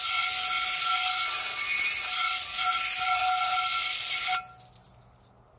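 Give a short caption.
Garden hose spray nozzle blasting a jet of water onto a cast iron skillet fresh out of the lye tank.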